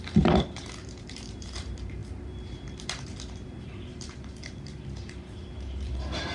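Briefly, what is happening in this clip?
Foil Pokémon booster pack wrapper being torn open and handled.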